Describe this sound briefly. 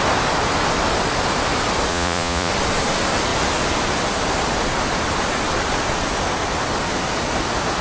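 Forest ambience.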